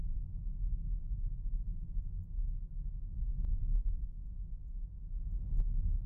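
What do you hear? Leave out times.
Mazda Demio XD's 1.5-litre diesel and road noise heard from inside the cabin while driving: a steady low rumble.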